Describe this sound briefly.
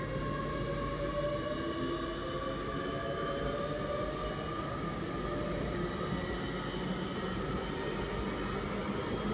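GWR Hitachi Intercity Express train moving slowly along the platform: wheel and rail noise with a whine from the traction gear that rises slowly in pitch as it gathers speed.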